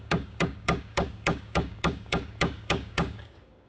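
A wooden stick baton rapidly striking the spine of an Adventure Sworn Scandi-grind bushcraft knife, driving the blade into the trunk of a dead maple: a fast, even run of sharp knocks, about three and a half a second, that stops about three seconds in.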